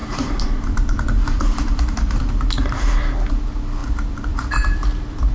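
Computer keyboard typing: keys tapped in quick irregular runs as a password is entered, over a low steady hum.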